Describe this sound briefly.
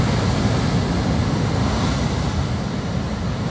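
Storm surf breaking and washing against rocky sea cliffs, with gusting wind buffeting the microphone.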